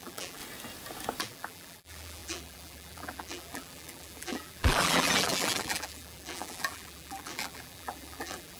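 Scattered faint clicks and taps, then a sudden crash-like noise about five seconds in that fades over about a second.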